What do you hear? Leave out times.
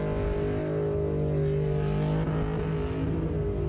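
Car engine held at steady high revs through a long burnout, with the rear tyres spinning against the pavement.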